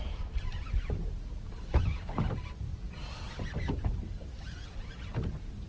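Small waves slapping irregularly against a small boat's hull, over a low steady rumble.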